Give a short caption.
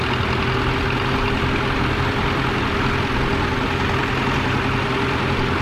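Small vintage tractor engine, a grey Ferguson TE-20, running steadily under load as it pulls a mounted plough through stubble.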